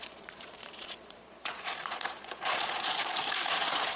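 Clear plastic bags of polyester film capacitors crinkling as they are handled, dropping off briefly about a second in and louder in the last second and a half.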